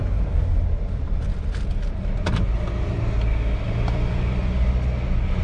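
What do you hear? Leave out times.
2018 Volvo XC90 D5's four-cylinder diesel engine and tyres heard from inside the cabin while driving at low speed: a steady low rumble.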